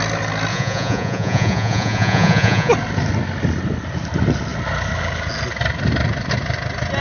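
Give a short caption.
Ursus C-360 tractor's four-cylinder diesel engine running hard as the tractor is thrown round in tight turns on dry stubble.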